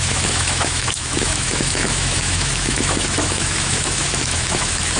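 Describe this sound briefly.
Steady rain.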